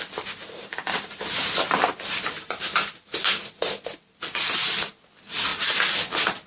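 Hands rubbing and pressing a sheet of heavy origami paper flat to crease a fold firm: a string of soft, uneven swishes of paper and skin.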